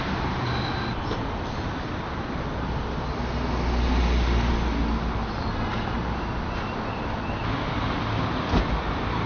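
Steady city street traffic: cars and a truck driving past on the road. A vehicle passes close about halfway through with a swell of low rumble and tyre hiss, and a short knock sounds near the end.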